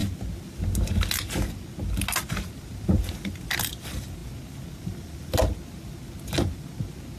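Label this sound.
slime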